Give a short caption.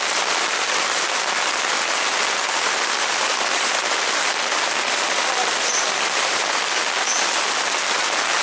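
Heavy rain falling steadily on a camping tarp and the ground around it, a dense, even hiss of drops.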